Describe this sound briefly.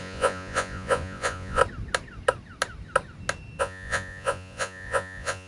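Motorcycle alarm module set off.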